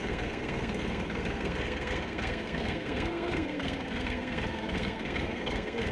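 Tractor's engine running steadily as the tractor drives along, its firing a fast, even low pulse.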